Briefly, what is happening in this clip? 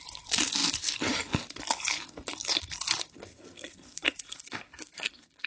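Close-miked chewing and crunching of pizza with its crust, a rapid, irregular run of crisp crunches with short pauses between bites.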